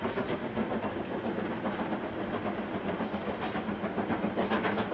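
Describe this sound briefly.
BR Standard Class 4 2-6-4T steam tank locomotive working a goods train, its exhaust and the rolling wagons making a steady, continuous din.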